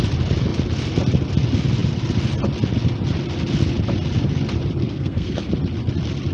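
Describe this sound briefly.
Car interior while driving in heavy rain: a steady low road and engine rumble with tyre hiss from the wet road, and many small ticks of rain striking the windscreen.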